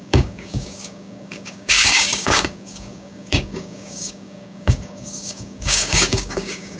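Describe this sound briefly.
Scattered light taps and knocks as a covering iron and a covered model-aircraft rudder are handled on a plastic cutting mat.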